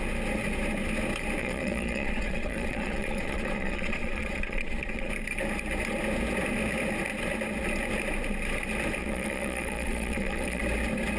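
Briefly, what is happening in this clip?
Vintage dirt-track stock car's engine running hard at racing speed, heard loud from inside the cockpit.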